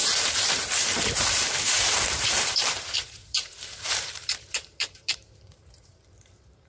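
Rustling and crunching of footsteps through dry leaf litter, dense at first. It then breaks into a handful of separate crunches before stopping about five seconds in.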